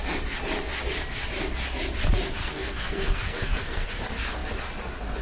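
Blackboard duster rubbing chalk off a blackboard in quick back-and-forth strokes, several a second, with one knock against the board about two seconds in.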